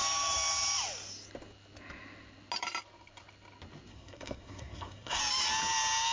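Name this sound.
electric screwdriver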